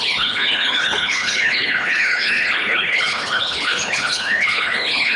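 White-rumped shama (murai batu) singing, a continuous stream of rapid, varied phrases with no pause.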